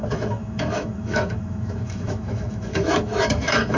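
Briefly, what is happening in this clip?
The metal case of a Victron MultiPlus-II inverter sliding and scraping on a granite countertop as it is turned around, with several irregular knocks.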